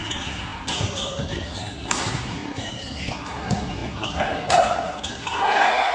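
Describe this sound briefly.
Badminton rally in a large hall.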